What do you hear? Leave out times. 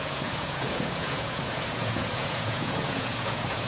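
Bitter gourd and roast pork sizzling steadily in a nonstick wok, with a wooden spatula stirring them now and then.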